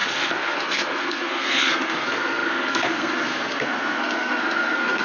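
A few light clicks of plastic clothes hangers knocking on a wardrobe rail, with a short rustle of clothing about two seconds in, over a steady background hiss.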